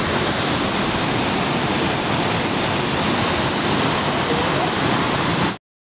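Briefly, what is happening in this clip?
Waterfall's steady rush of water falling onto rocks, loud and even.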